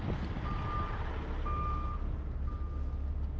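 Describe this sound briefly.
Heavy rotator tow truck's diesel engine running steadily with a deep rumble.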